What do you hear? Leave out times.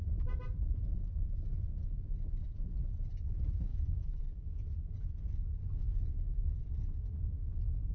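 Maruti Suzuki Alto driving over a rough, wet road, heard from inside the cabin: a steady low rumble of tyres and engine with scattered light knocks, on suspension with a newly replaced lower arm, steering rack and bushes.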